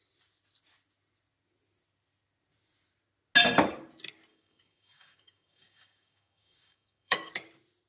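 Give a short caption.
Metal spoon knocking and clinking against a glass mixing bowl while stirring a grated-pumpkin filling.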